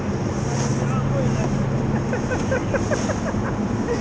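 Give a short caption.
Snowboards sliding and scraping over packed artificial snow, with a steady hiss that swells and fades, over a steady low hum and faint voices.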